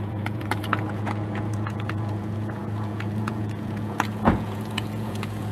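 Meat frying in a pan on a portable gas camp stove, with fat crackling and popping in short irregular clicks over a steady low hum. A louder knock comes about four seconds in.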